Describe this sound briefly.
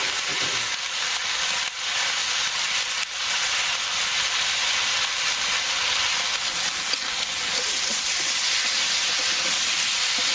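Chopped vegetables sizzling in hot oil in a wok, a loud steady frying hiss with small spatula scrapes.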